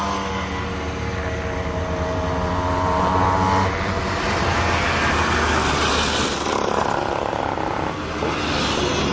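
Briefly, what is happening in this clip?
Several Piaggio Ape three-wheelers racing up the road one after another, their small engines revving high. The engine note rises and falls in pitch several times as the vehicles come by.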